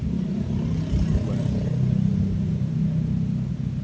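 A motor vehicle's engine running steadily, with a brief whoosh about a second in.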